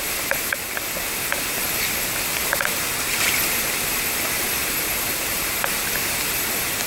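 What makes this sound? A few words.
stream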